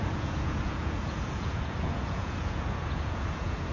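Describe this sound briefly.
Steady low background rumble.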